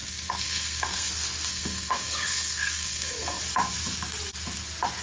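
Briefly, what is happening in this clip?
A spatula taps and scrapes grated carrot and green bell pepper off a plate into a frying pan, about a dozen sharp clicks.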